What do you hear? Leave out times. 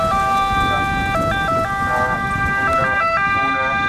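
Two-tone emergency-vehicle sirens.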